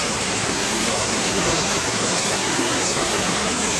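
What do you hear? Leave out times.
A river's whitewater rapids rushing over rocks.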